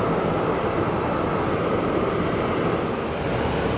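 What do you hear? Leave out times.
Turbofan engines of landing business jets: a steady jet rush and whine on approach and rollout.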